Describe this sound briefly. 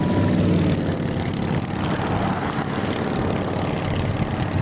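A vehicle passing on the highway.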